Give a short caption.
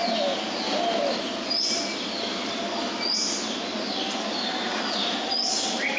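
Birdsong ambience that repeats in a loop.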